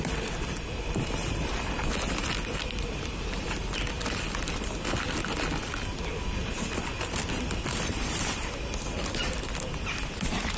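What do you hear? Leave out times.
Plastic wrapping and tape on a parcel crinkling and tearing as hands pick at them: faint, irregular crackles and rustles.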